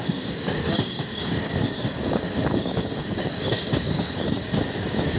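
Express passenger train running at speed, heard from on board: a dense, continuous rattle and clatter of the coaches and wheels on the rails, with a steady high-pitched wheel squeal over it.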